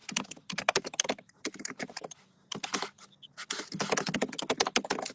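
Typing on a computer keyboard, the keys clacking in quick runs broken by short pauses.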